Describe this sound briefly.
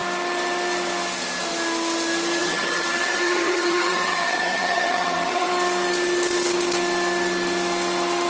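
Upright vacuum cleaner switched on.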